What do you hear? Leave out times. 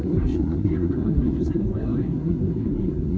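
Steady low roar inside the cabin of a Boeing 737-300 climbing after takeoff: its CFM56 jet engines and the rushing air, even in level throughout. Faint passenger voices come through at moments.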